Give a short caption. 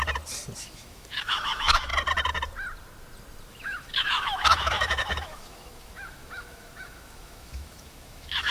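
A jake wild turkey gobbling at the decoys.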